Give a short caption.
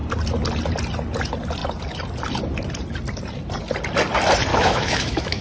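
Water slopping and splashing in a plastic bucket as German Shepherds lap and bite at it.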